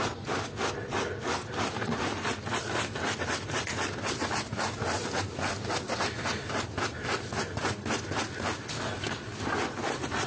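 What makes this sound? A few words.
scrub brush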